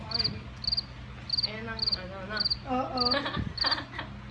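A cricket chirping steadily in the background: a short, high, trilled chirp repeated about every half second, with low voices talking under it.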